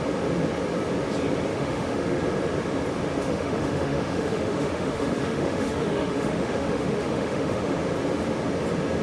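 Steady running noise heard inside a 485-series electric train car moving along the line: an even rumble of wheels on rail with a faint steady tone over it.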